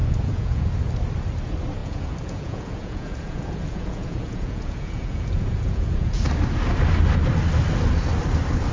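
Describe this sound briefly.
Thunderstorm.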